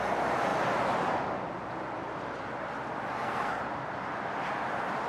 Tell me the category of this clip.
Soundscapes > Other